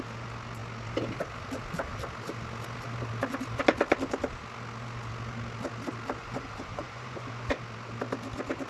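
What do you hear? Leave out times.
Knife chopping red onions on a plastic cutting board: irregular runs of quick taps of the blade against the board, with brief pauses between runs. A low hum comes and goes underneath.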